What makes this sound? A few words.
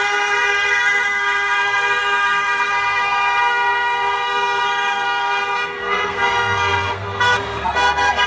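car horn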